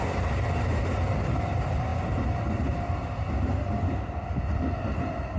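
Shin-Keisei Line electric commuter train pulling away from the station platform, its low rumble slowly fading as it recedes, with a thin steady whine above it. There is a single sharp click near the end.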